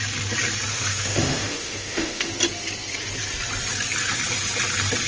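Kitchen faucet running steadily, its stream of cold water splashing into a saucepan of water in a stainless steel sink. A couple of brief knocks come partway through.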